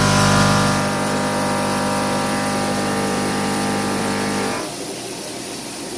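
A CNC mill facing a 6061 aluminum plate under flood coolant: a steady, pitched hum of several tones from the spindle and cutter in the cut, over the hiss of coolant spray. The hum stops about four and a half seconds in as the cutter leaves the cut, and the coolant hiss carries on.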